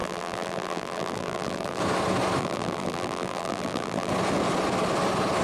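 A 2014 Chevy Silverado V8 idling under its electric radiator cooling fans, which are running near full speed. The sound is a steady, loud rushing noise with an even hum. The fans are commanded high because the engine is overheating: its thermostat is stuck closed.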